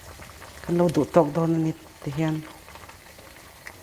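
Water at a rolling boil in a pot of pumpkin leaves, a steady bubbling hiss, with a fork stirring through the leaves. A voice speaks briefly about a second in and again shortly after, louder than the boiling.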